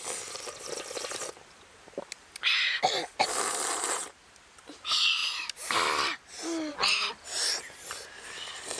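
Several long, loud slurps of broth sipped from a coconut-shell bowl, with short vocal sounds of relish between them.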